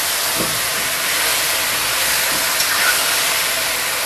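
Curry-seasoned iguana meat frying in hot oil and browned sugar in a pot: a steady sizzle as it is stirred.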